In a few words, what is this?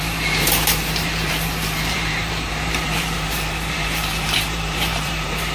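ice stirring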